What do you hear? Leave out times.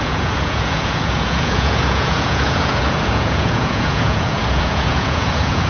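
Road traffic passing, with trucks, among them a tractor-trailer and a tank truck, driving by: a steady run of engine and tyre noise. Wind gusts on the microphone add an uneven low rumble.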